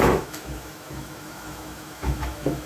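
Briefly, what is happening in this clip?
A tomato being grated on a stainless steel box grater.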